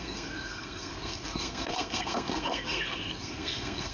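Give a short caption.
Knife cutting slashes into a large fish on a steel plate: a dozen or so sharp knocks scattered irregularly.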